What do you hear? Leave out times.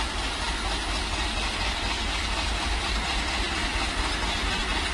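Twin WDM3D diesel-electric locomotives running with a steady low engine rumble that slowly grows louder as the coal goods train starts away.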